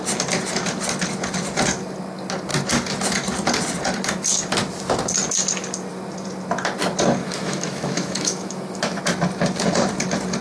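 Irregular clicks and light taps of a small screwdriver and hard plastic parts being handled on a wooden tabletop, the loudest about ten seconds in, over a faint steady hum.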